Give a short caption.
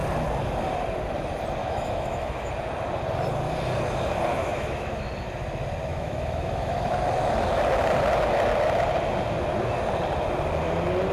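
Suzuki GN125 motorcycle's single-cylinder four-stroke engine running under way, with road and wind rush.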